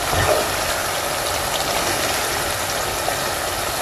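Thick onion sauce sizzling and bubbling faintly and steadily in a pan as it cooks down, nearly ready.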